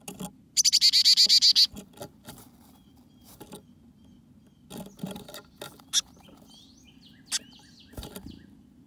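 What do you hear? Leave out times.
Chickadees inside a nest box giving rapid, high-pitched pulsing calls.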